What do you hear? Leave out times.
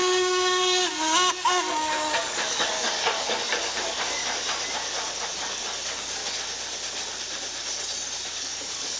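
Steam locomotive whistle blowing a series of long blasts with short toots between them, each blast sagging in pitch as it shuts off: the warning whistle for a grade crossing.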